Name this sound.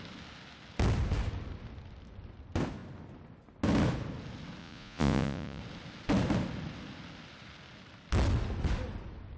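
fireworks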